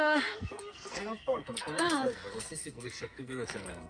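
Chickens clucking, loudest in the first half-second and again in short runs later, mixed with a man's voice talking to them.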